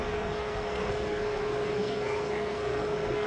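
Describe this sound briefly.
A steady, even hum holding one pitch, over a constant background noise, with faint indistinct voices.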